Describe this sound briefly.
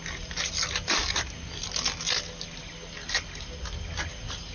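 Forest ambience.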